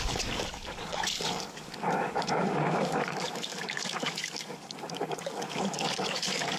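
Water splashing and trickling as a freshly caught bass is rinsed off in pond water, in small irregular splashes.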